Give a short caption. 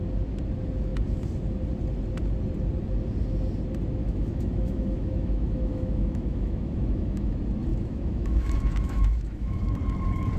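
Cabin noise of an Airbus A320neo landing: a steady engine and airflow rumble.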